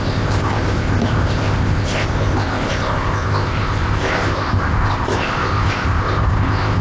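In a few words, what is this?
outdoor ambience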